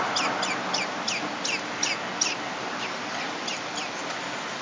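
Thrush nestling begging: a quick series of thin, high calls, each falling in pitch, about three a second, growing fainter and sparser after a couple of seconds.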